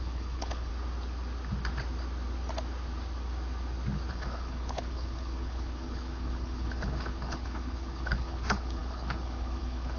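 Scattered clicks of a computer mouse and keyboard, a few at a time with pauses between, some in quick pairs, over a steady low hum.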